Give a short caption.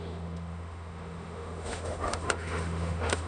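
A steady low engine hum holding one pitch, slowly growing a little louder, with a few sharp clicks over it.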